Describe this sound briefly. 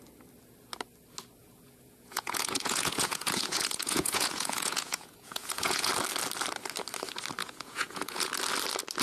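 Clear plastic air-cushion packaging crinkling and rustling as it is handled and a boxed watch is pulled out of it by hand.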